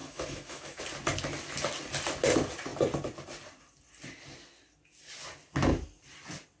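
Silicone spatula stirring thick chocolate cake batter in a plastic mixing bowl: irregular scraping and knocking, with a sharp knock about two seconds in. A single dull thump comes near the end.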